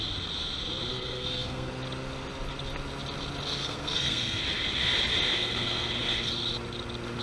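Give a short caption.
Yamaha FZ1's inline-four engine accelerating.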